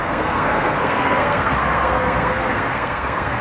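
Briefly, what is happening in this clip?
Steady road traffic noise from passing cars.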